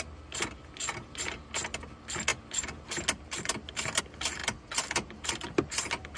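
10 mm ratcheting wrench clicking, about three or four clicks a second, as it loosens the bolt on a 12 V battery tie-down bracket.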